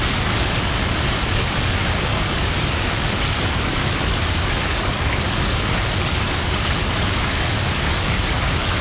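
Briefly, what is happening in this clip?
Large waterfall plunging over a cliff into a river: a loud, steady roar of falling water with a deep rumble underneath.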